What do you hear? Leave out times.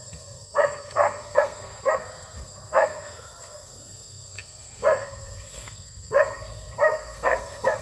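A dog barking in bouts.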